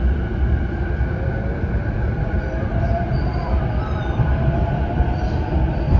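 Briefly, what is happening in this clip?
JR East E233 series 0 electric commuter train running, heard from inside the passenger car: a low rumble of wheels on rail under steady whining tones from the traction motors and inverter, growing gradually louder.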